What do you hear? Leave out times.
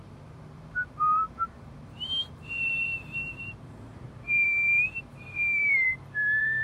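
A person whistling a slow tune, one clear note at a time, some held and some sliding between pitches, in short phrases. A low hum runs underneath.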